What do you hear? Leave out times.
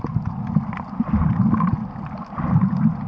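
Muffled water noise picked up by a camera held underwater while snorkeling: an uneven sloshing, gurgling rumble with many small clicks scattered through it.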